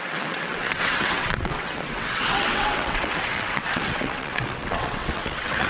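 Ice hockey skates scraping and carving the ice near the goal, with a low rumble and a few sharp stick or puck clacks.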